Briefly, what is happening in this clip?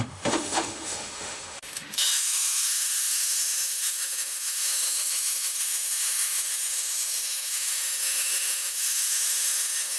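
A few knocks and clicks.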